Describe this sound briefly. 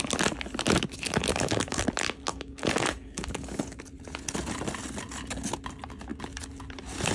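Plastic marshmallow bag crinkling and rustling as marshmallows are poured into a bowl.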